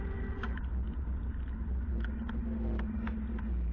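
Heavy, steady low rumble of wind and road noise on a moving vehicle's dashcam microphone, travelling on a wet road, with a low engine hum growing stronger about two seconds in and a few sharp ticks scattered through.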